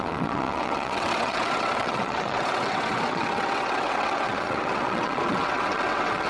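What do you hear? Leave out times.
The 2001 GMC C7500 truck's engine idling steadily, heard close up in the open engine bay.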